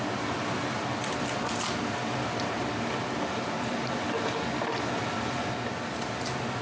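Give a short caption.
Snow crab shell cracking and snapping in scattered sharp clicks as the legs are twisted and pulled from the body by hand, over a steady hum of a fan.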